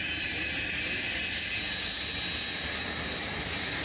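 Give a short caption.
The PBS Velká Bíteš TJ-100 turbojet of a Super Salto jet sailplane running in flight overhead: a steady rushing whine whose pitch drifts slowly up and down.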